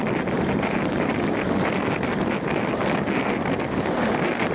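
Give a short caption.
Steady wind rushing over the microphone of a camera on a moving motorcycle, with a low engine hum coming and going underneath.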